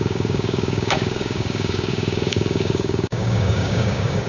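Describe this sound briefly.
Pickup truck engine running steadily.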